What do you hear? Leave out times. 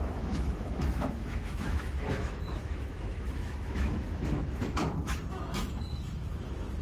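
Freight train of flat wagons loaded with steel coils rolling past close by, with a steady heavy rumble and frequent irregular sharp clacks from its wheels on the rails.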